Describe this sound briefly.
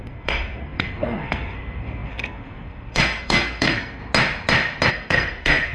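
Concrete block being tapped down onto its mortar bed with a metal hand tool. A few scattered knocks come first.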